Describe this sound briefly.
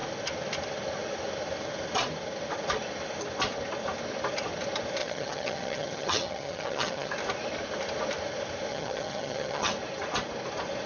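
Tractor engine running steadily, with sharp knocks or clicks now and then.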